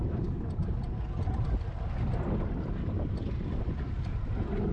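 Wind buffeting the microphone over a steady low rumble from the boat out on the open sea.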